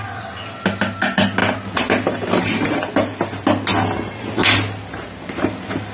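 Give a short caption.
Irregular clicks and knocks of a plastic extension socket box being handled on a wooden table while a screwdriver takes out the screws of its back cover, loose screws dropping onto the wood. A low steady hum runs underneath.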